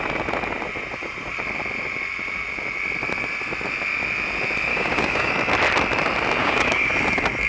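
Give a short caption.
Wind rushing over the microphone of a Derbi Terra Adventure motorcycle under way at road speed.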